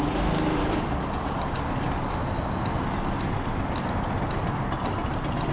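Steady low rumble of nearby motor traffic, with one short, sharp hiss near the end.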